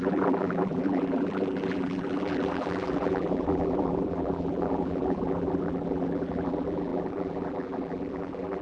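Rushing noise of surging sea water, starting suddenly and slowly easing off.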